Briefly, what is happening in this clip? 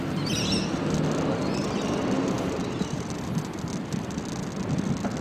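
Steady rustling outdoor noise of a phone camera moving along a path.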